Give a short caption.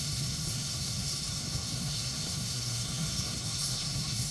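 Helicopter's turbine engines running on the ground with the main rotor turning before lift-off.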